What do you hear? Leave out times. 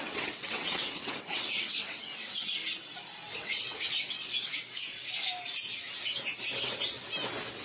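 Diamond doves flapping their wings in a wire cage as a hand reaches in and catches one. The flapping is rapid and irregular.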